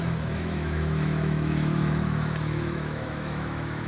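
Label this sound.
vehicle engine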